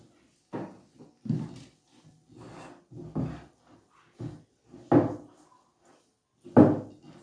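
Hands kneading a crumbly flour dough in a glass bowl, giving irregular dull thumps and knocks about once a second. Two louder knocks come near the end.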